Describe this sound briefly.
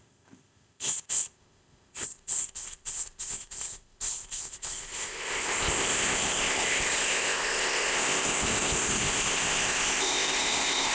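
Aerosol spray can sprayed in about fifteen short hisses.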